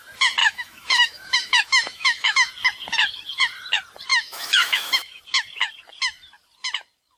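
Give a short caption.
American coots calling in a fight.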